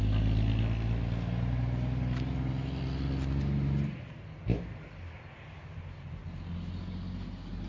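An engine running steadily, cutting out about four seconds in, then a single sharp knock; a fainter steady hum carries on after it.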